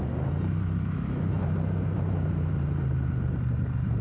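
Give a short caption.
Triumph Speedmaster 1200's 1200 cc parallel-twin engine running under way at road speed.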